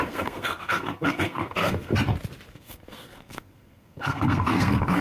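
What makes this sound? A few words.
dog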